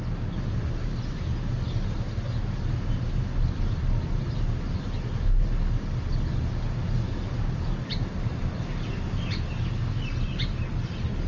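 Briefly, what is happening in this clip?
Birds chirping on and off over a steady low outdoor rumble.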